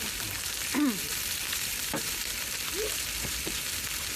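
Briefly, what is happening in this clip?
Yakiniku meat sizzling in a pan on a portable camp gas burner.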